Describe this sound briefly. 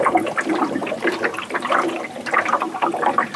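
Water splashing and gurgling, with many small clicks and knocks.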